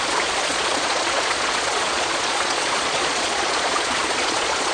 Streams, The sound of water streams
Zoom H2n Spatial audio